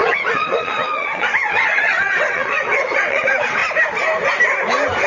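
A dense chorus of many shelter dogs yelping, whining and barking over one another, with no let-up.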